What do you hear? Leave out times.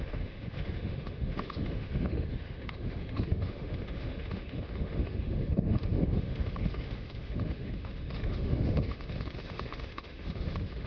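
A mountain bike rattling and clattering down a stony dirt trail, with many small knocks from tyres and frame over bumps and loose stones. A steady low rush of wind buffets the helmet-mounted camera's microphone.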